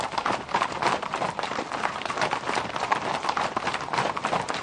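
Horses' hooves clattering on hard ground: a dense, irregular run of many quick strikes from more than one horse on the move.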